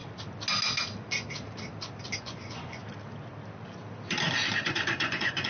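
Chef's knife finely chopping shallot on a wooden cutting board: quick rows of knife taps, loudest about half a second in, then a denser run of scraping as the blade works over the minced shallot near the end.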